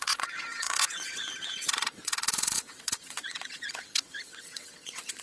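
A few sharp knocks, then a rapid rattle lasting about half a second, from hands-on carpentry at the side planks of a wooden boat hull. After that only faint scattered ticks.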